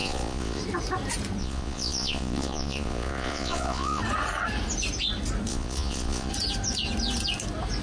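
Crested Polish chickens clucking, amid repeated short, high chirps that fall in pitch and come in twos and threes.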